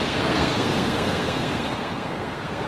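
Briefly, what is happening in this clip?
Rough surf breaking and washing over a shingle beach, swelling and easing, with wind buffeting the microphone.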